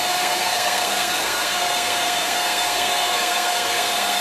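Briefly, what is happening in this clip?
Electric hand mixer running steadily at one speed, its beaters whipping instant cappuccino, sugar and hot water in a small glass into dalgona coffee foam: an even motor whine over a whirring hiss.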